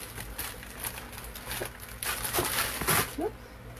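Handling noises on a desk: paper and objects being rustled and moved, with a sharp knock about three seconds in and a brief squeak or two just after.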